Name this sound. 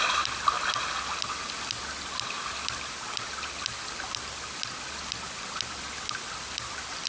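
clicking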